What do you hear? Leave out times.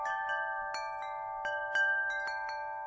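Chimes ringing: irregular, overlapping strikes of several metal tones, each ringing on after it is struck.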